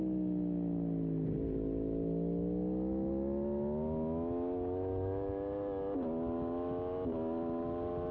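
Aprilia RSV4 1100 Factory's V4 engine at racing revs. The revs fall away smoothly as the throttle closes, then climb hard under acceleration, broken by three quick upshifts, each a sudden drop in pitch, a little after five and a half seconds in, at about seven and a half, and just after nine.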